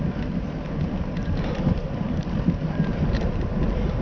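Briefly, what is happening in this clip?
Bicycle riding along a paved trail: a steady low noise of tyres and wind, with scattered short clicks and rattles from the bike over bumps.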